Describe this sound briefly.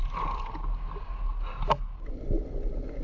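Water sloshing and gurgling close to the microphone, with irregular surges and sharp knocks and scrapes over a steady low hum.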